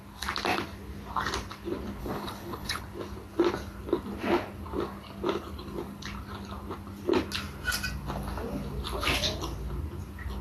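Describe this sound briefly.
Close-up mouth sounds of chewing and biting raw vegetables and rice, with irregular crisp crunches.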